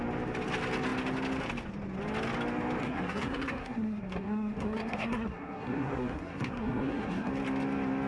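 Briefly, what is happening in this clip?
Honda Civic VTi rally car's 1.6-litre four-cylinder engine at full effort inside the stripped cabin, its pitch climbing and dropping over and over through gear changes and lifts. Gravel clatters and cracks against the underbody throughout.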